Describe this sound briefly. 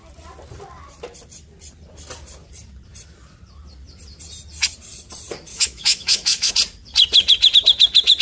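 Cucak jenggot (grey-cheeked bulbul) calling in fast chattering trills.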